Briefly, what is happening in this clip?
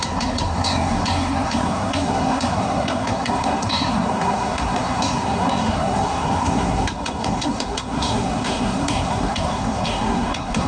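Two metal spatulas clattering and scraping on a large flat iron griddle as a heap of chopped egg bhurji is chopped and turned, in quick runs of metallic taps that come and go. Under them runs a steady sizzle and hum.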